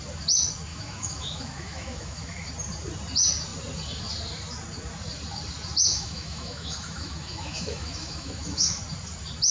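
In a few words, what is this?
bird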